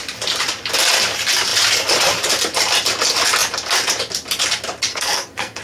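Plastic ornament packaging crinkling and crackling as it is opened and handled, a dense run of small clicks that dies down near the end.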